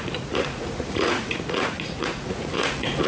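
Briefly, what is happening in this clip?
Dry chalk bars being bitten and chewed.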